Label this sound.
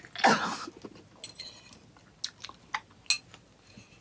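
human voice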